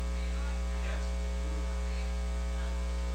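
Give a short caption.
Steady electrical mains hum with a low drone and a ladder of higher overtones.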